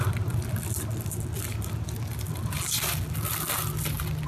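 Thin paper napkin rustling and crinkling as it is handled, with a louder rustle about three seconds in.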